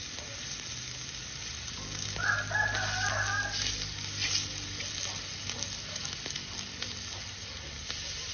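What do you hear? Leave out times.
Pork belly slices sizzling on a hot mookata dome grill.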